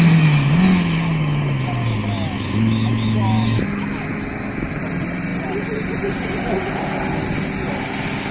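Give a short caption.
Rally cars at racing speed on a tarmac stage, their engines revving hard, the pitch stepping up through the gears and falling away with braking and downshifts.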